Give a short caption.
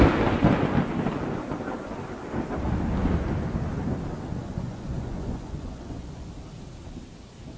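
Thunder.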